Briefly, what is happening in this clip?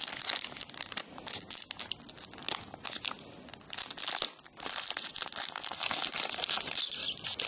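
Foil trading-card pack wrappers being torn open and crinkled, with the cards handled in between.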